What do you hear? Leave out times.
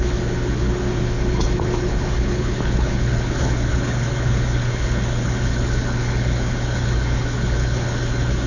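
A steady low hum runs throughout.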